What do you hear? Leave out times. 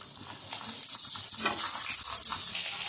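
Pointed gourds (potol) sizzling as they fry in hot oil in a kadai.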